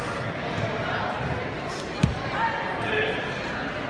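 Barefoot karate kata on a wooden gym floor: dull thuds of feet landing and shifting stance, with one sharp thump a little past halfway, over a murmur of voices echoing in a large hall.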